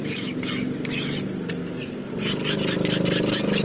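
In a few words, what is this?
sharpening stone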